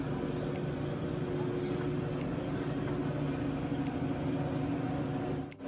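Restaurant room noise: a steady hum with indistinct background voices, dipping sharply at the very end.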